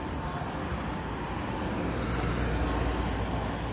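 A road vehicle passing by: a low rumble that swells past the middle and eases off near the end.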